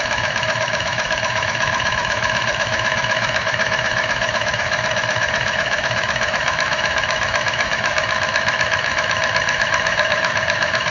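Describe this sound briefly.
Homemade soda-can steam engine running, its syringe piston and CD flywheel making a fast, steady mechanical chatter.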